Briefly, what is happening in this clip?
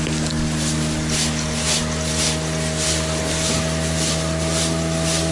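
Outboard motor of a nearby boat running steadily, its pitch creeping slowly upward as the boat speeds up to get on plane.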